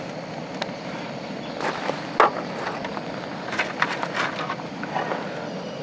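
A single sharp knock about two seconds in, then a short run of light clicks and clinks, over a steady background hiss.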